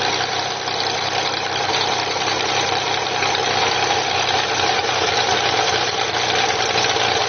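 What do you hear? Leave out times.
Cessna 210 Centurion's six-cylinder piston engine idling while the plane taxis, heard from inside the cabin as a steady drone.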